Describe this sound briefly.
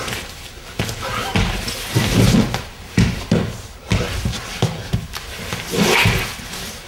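A dancer's hands, knees and feet thumping and scraping on the floor as he kneels, crouches and crawls, his lead-fitted gloves and shoes marking the ground. The knocks are irregular.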